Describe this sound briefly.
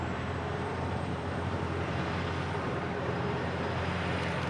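Diesel railcar passing on the Isumi Railway.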